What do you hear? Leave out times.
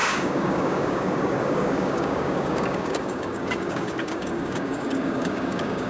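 A kei van driving, its road and engine noise a steady low rumble.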